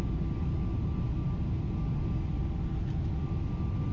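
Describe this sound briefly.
Steady cabin noise inside a Boeing 777-300ER on descent: a deep rumble of its GE90 engines and rushing airflow, with a faint steady whine over it.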